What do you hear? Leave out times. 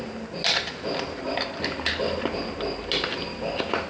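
Plastic parts of a hand blender being handled and fitted together as the motor goes back into its housing: faint rubbing with scattered light clicks.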